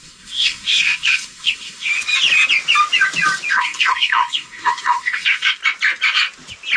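Young chicks cheeping together: many short, high peeps, several a second, some sliding down in pitch.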